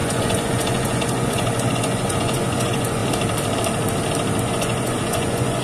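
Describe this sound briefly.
Centek glass-bowl convection oven (aerogrill) running while it bakes: its fan gives a steady whir with a faint hum.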